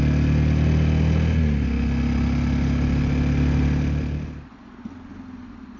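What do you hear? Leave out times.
Blata 125 BXM supermoto's stock 125 cc four-stroke single-cylinder engine running at low revs, its note rising and falling with the throttle through several short runs.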